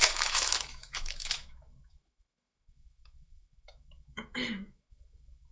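Foil wrapper of a Panini Donruss basketball hobby pack crinkling loudly as it is torn open for about the first two seconds. Then faint clicks and a short rustle as the trading cards are flipped through.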